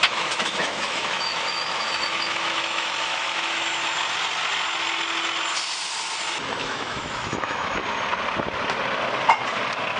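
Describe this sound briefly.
Mack LEU garbage truck's diesel engine idling steadily while recyclables are tipped by hand from plastic bins into the McNeilus rear-loader hopper. Bottles, cans and paper clatter in, with several sharp knocks.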